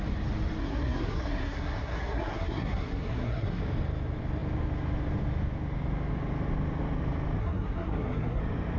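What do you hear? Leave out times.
Motorcycle engine running at road speed, its pitch rising several times as it pulls up through the gears, under heavy wind rush on the microphone.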